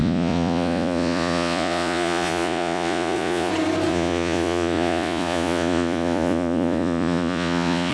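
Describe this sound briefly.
A pack of racing motorcycles going past flat out, their engines revving up and down in pitch through gear changes and corners, several bikes overlapping.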